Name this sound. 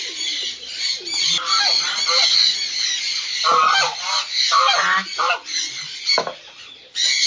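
goose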